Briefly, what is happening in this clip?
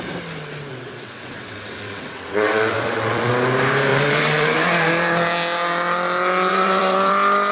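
Volkswagen Lupo slalom race car's engine revving hard, its pitch climbing and falling again and again as the car accelerates and brakes between the cones.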